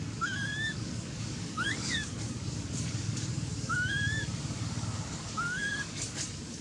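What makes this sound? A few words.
monkey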